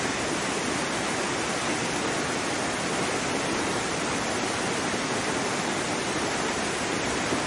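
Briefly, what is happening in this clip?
Steady rush of water, an even hiss with no rise and fall of single waves breaking.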